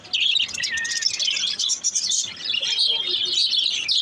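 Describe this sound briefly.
Several budgerigars chirping and chattering without pause, a dense overlapping stream of quick high notes.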